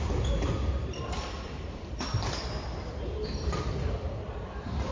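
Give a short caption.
Badminton rackets striking shuttlecocks.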